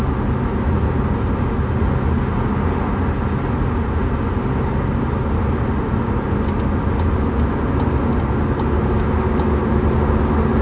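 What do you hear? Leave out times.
Tuned Seat Leon FR cruising at motorway speed, heard inside the cabin: a steady low engine drone over tyre and road noise.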